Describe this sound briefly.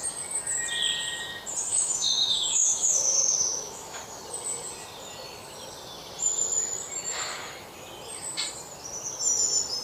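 Small birds chirping and singing, many short high calls overlapping.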